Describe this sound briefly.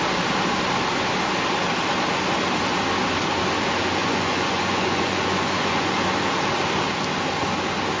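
Steady rushing air noise with a faint constant hum on a Boeing 777-300ER flight deck while the left engine is being started; no clear rise in pitch or sudden sounds.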